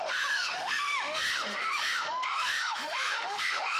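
A group of chimpanzees screaming in alarm, with many overlapping calls rising and falling without a break. It is panic at a snake that one of them has just thrown.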